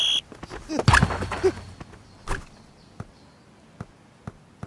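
A high steady whistle-like tone cuts off just after the start. About a second in a football is struck hard, a loud impact with a rushing low rumble lasting about half a second. About a second and a half later there is a single thud, then only faint scattered ticks.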